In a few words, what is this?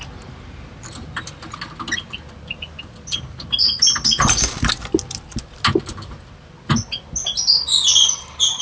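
budgerigar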